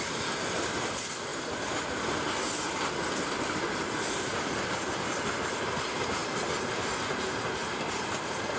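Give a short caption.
Freight train of open four-axle gondola wagons rolling past close by: a steady, loud rumble and clatter of steel wheels on the rails.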